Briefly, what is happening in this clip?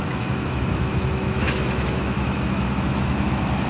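John Deere tractor engine running under load as it pulls a McHale V6 round baler picking up hay, with the baler's machinery running alongside.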